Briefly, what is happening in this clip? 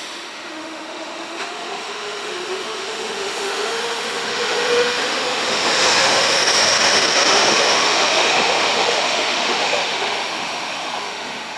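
Odakyu electric commuter train pulling out of the station.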